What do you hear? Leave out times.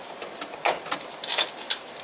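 Hand scraper blade working at a printed raft stuck to blue painter's tape on an aluminium 3D-printer bed: irregular sharp clicks and short scrapes as the blade catches and slips.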